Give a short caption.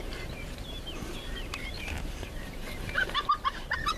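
Spotted hyenas calling.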